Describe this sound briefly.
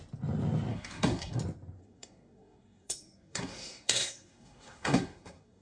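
Hot vinegar pickling brine poured from a saucepan into a glass mason jar of boiled eggs, with a trickle of liquid and scattered clinks and knocks of the pan and utensils against the jar and counter.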